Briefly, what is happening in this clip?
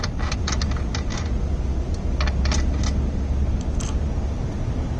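Small metallic clicks and clinks, scattered and irregular, of battery-cable ring terminals and nuts being fitted by hand onto a power inverter's terminal posts, over a steady low outdoor rumble.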